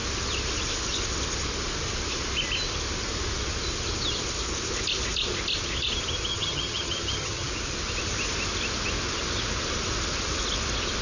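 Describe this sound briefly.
Birds chirping and trilling now and then, short runs of quick notes, over a steady outdoor hiss of insects and breeze.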